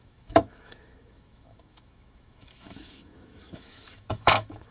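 Hands handling paper pieces and craft tools on a desk: a few sharp knocks and taps, the loudest a little under half a second in and about four seconds in, with brief paper rustling between them.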